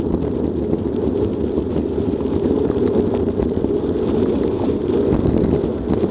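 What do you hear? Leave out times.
Mountain bike tyres rolling fast over a gravel path, a steady rumble with wind on the microphone and scattered clicks and rattles from bumps.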